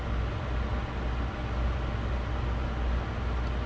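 Steady low hum with a faint even hiss: room background noise, with no distinct sound event.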